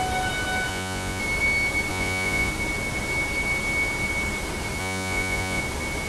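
Bowed cellos holding soft, high, pure notes. The chord thins out about half a second in, leaving a single thin high note that is held and fades away near the end.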